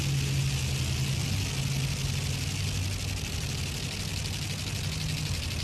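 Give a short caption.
ANNAX flip-dot display panel with its small magnetic discs flipping over continuously as text scrolls across it: a dense, steady mechanical clatter.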